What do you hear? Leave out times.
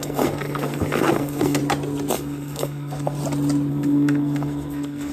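A steady low hum runs throughout.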